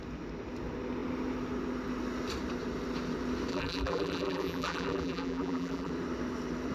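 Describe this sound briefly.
The diesel engine of a JCB tracked excavator runs steadily as it digs and swings its arm.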